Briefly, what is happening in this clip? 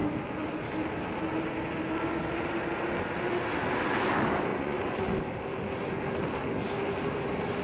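Electric bike riding at speed: steady road and wind noise with a motor whine from its 750 W motor.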